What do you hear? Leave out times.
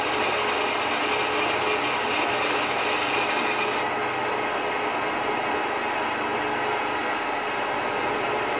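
Small benchtop bandsaw running steadily while cutting through block board.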